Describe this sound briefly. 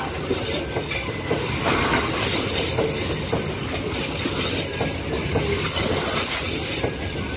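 Babaranjang coal train's gondola wagons rolling past at close range on a sharp downhill curve: continuous wheel-on-rail noise with repeated clacks and wheel squeal, and a hiss that fits the hard braking this curve demands.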